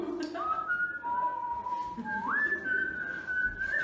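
A person whistling a short tune in clear, held notes: a couple of notes, a lower note held for about a second, then a slide up to a long high note held to the end.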